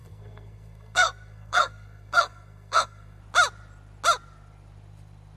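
American crow cawing six times in an even series, the harsh caws a little more than half a second apart.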